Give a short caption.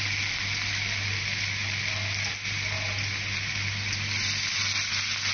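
Masala-coated sea bass steaks sizzling steadily as they shallow-fry in hot oil in a wide pan.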